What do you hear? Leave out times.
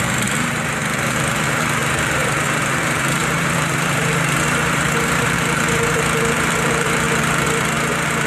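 Honda GX160 single-cylinder four-stroke engine on a WB30XN 3-inch water pump running steadily just after a pull start.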